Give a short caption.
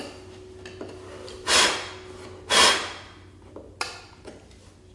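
Utility knife blade scraping excess wood filler off a painted wooden trim corner, in short irregular scratchy strokes, a few much louder than the many faint ones.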